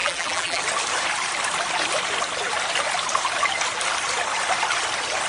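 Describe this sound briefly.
Muddy flash-flood torrent rushing over a road after heavy rain: a steady, even rush of fast-flowing water.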